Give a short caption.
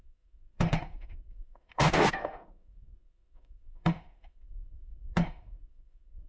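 Shotguns firing at incoming geese.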